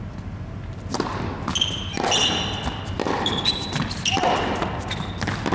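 Tennis rally: sharp racket strikes on the ball and ball bounces, starting about a second in, with short high-pitched shoe squeaks on the hard court between shots.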